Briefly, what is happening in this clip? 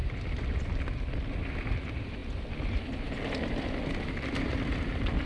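Mountain bike rolling downhill on a gravel forest track: tyres crunching and crackling over loose stones, the bike rattling over bumps, and wind buffeting the action camera's microphone.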